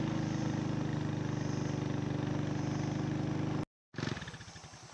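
Motorcycle engine running steadily under way, with a loud, steady rushing noise over it. The sound cuts off abruptly near the end and is followed by a quieter, low, regular pulsing.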